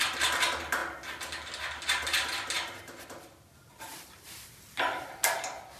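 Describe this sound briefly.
Plastic and metal parts of a manual tile cutter being handled and fitted by hand: a few clicks.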